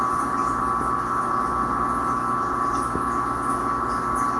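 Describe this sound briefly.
Steady hum of running aquarium equipment, with a high whine held over it.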